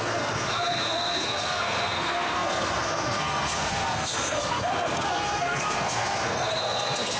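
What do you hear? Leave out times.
Echoing gym sound of a youth basketball game: basketballs bouncing on the hardwood floor amid many overlapping voices of players and spectators.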